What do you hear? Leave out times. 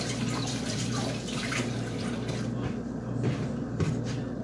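Eggs frying in hot oil in a nonstick pan.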